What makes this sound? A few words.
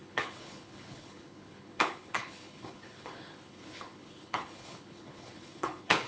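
rolling pin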